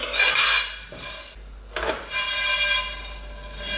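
A metal spoon scraping around a stainless steel frying pan, stirring toasting whole black peppercorns. About two seconds in, a knock sets the pan ringing for a couple of seconds.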